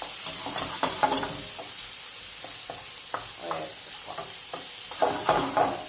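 Prawns sizzling in a hot frying pan with a steady hiss while they are stirred, the spoon scraping and knocking against the pan at irregular moments.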